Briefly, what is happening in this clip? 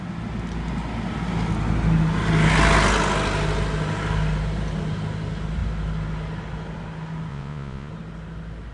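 Kubota diesel generator set running with a steady low hum.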